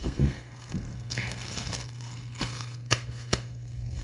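Plastic packaging air bags crinkling and crumpling as they are crushed and handled, with two sharp snaps a half second apart about three seconds in.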